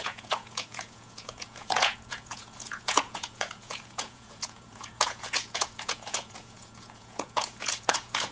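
A deck of tarot cards being shuffled by hand: a run of soft, irregular clicks and slaps as the cards are moved from hand to hand.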